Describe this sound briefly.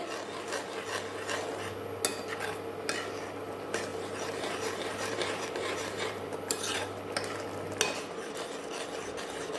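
A metal spoon stirring and scraping around an aluminium pan of milky grated-radish halwa mixture while the added sugar melts. The strokes are irregular, over a steady low hum.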